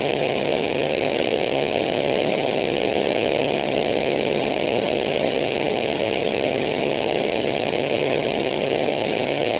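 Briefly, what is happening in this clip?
Whitewater river rapids rushing steadily: a constant, even noise of churning water.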